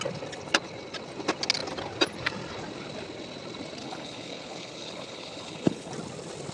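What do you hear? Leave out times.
Sugar syrup simmering quietly in a steel pot.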